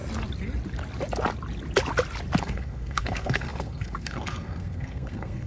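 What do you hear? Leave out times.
Wind rumbling on the microphone, with scattered sharp clicks and crackles throughout.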